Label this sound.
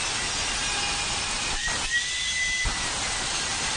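angle grinder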